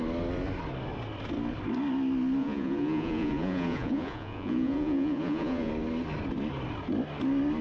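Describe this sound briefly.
Dirt bike engine ridden hard on an enduro trail, its pitch rising and falling over and over as the throttle is worked.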